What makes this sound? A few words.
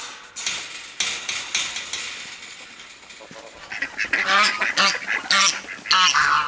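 poultry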